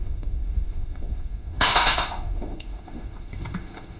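Chicken and vegetable soup boiling in an aluminium pan, with a low bed of bubbling and popping. About two seconds in there is a brief loud clatter of metal kitchenware.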